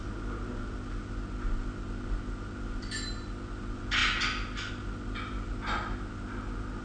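Light metallic clinks and knocks as steel parts of a chainsaw-mill rail frame are handled and fitted: one ringing clink about two and a half seconds in, then a cluster of short knocks, over a steady low hum.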